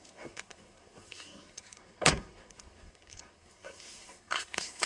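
Car door being shut: one heavy slam about two seconds in, followed by a few lighter clicks and knocks near the end.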